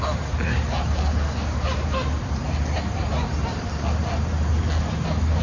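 A flock of white domestic ducks giving many short, faint quacks and honks, overlapping and scattered throughout, over a steady low rumble.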